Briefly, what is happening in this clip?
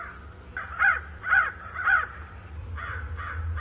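Crows cawing.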